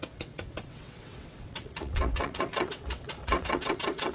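A 2-inch paint brush tapped rapidly straight down, several light taps a second. After a short pause about a second in, the taps grow louder with a low thud as the brush stipples paint onto the stretched canvas.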